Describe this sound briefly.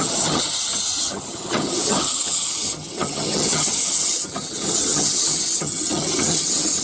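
Small narrow-gauge steam tank locomotives hissing steam.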